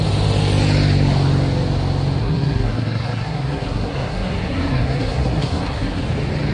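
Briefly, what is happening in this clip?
Road traffic.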